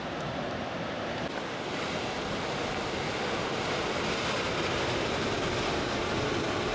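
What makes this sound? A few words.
ocean waves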